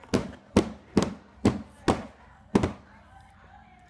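A baby slapping the plastic tray of a high chair with a hand, six sharp smacks about half a second apart that stop about three seconds in.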